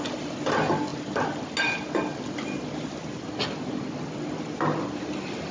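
Wooden spatula stirring chicken in a pot, knocking and scraping against the pot's side and rim about seven times at an irregular pace, over a faint steady sizzle from the cooking masala.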